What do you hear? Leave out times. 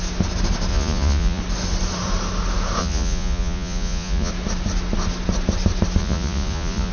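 Graphite pencil scratching on drawing paper in runs of quick short strokes as it hatches shading. A steady low hum runs underneath.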